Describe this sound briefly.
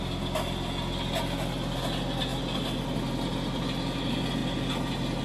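Fendt 311 Vario tractor engine running at a steady, held engine speed while it pulls a potato harvester, together with the harvester's machinery.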